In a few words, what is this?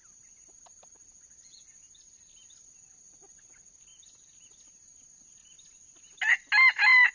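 rooster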